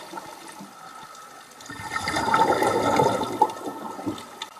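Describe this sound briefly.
A scuba diver breathing underwater through a regulator.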